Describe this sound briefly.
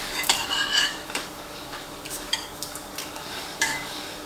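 A metal spoon clinking and scraping against a ceramic stew bowl, in scattered short clinks, a few with a brief high ring.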